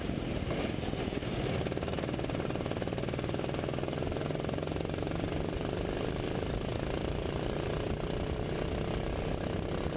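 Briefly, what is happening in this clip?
Go-kart engine running hard at speed, heard from onboard under a steady rush of wind noise.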